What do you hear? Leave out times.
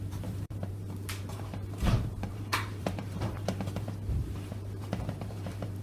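A few light knocks and taps from kitchen items being handled.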